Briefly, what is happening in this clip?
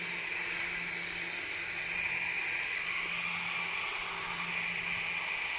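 Garden hose spray nozzle running, its shower spray landing steadily on soil and shrub leaves with an even hiss.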